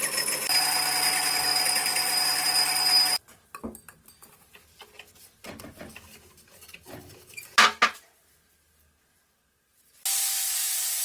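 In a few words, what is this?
lathe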